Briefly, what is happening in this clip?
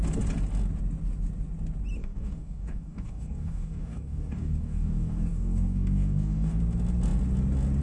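Car driving, heard from inside the cabin: a steady low engine and tyre rumble over brick paving.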